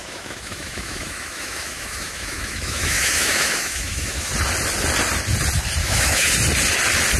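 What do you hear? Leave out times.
Skis scraping over packed snow in a run of turns.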